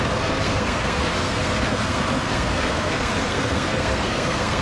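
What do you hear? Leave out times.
John Deere X9 1100 combine harvesting corn, heard from close behind: its engine, threshing and residue chopper running as one steady, dense mechanical noise with a faint hum in it.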